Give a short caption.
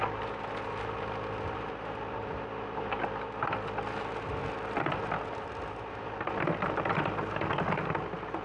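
JCB 3CX SiteMaster backhoe loader's four-cylinder diesel engine running steadily while the backhoe works its bucket in a trench.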